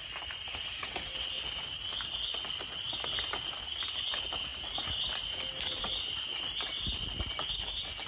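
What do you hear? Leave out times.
Rainforest insects calling: a steady high-pitched buzz.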